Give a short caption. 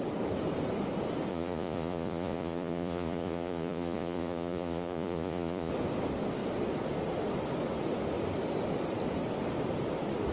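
Fast-flowing river running over rapids, a steady, even rushing.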